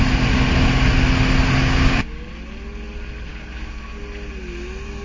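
Jet ski engine running close by with a rush of wind and water noise. About two seconds in the sound cuts to a quieter scene, where a more distant jet ski's engine note rises and falls as it turns.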